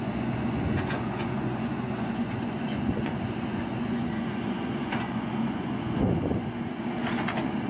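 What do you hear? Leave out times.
JCB 3DX backhoe loader's diesel engine running under digging load, with scattered knocks of the bucket on soil and stones.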